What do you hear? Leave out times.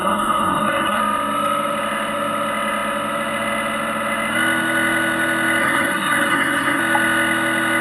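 Model trawler's drive motor running close up as a steady whine.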